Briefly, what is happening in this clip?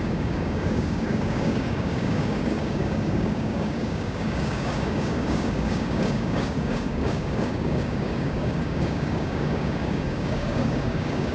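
Freight train cars rolling past at a steady speed: a continuous rumble of wheels on rail, with wheels clicking over rail joints.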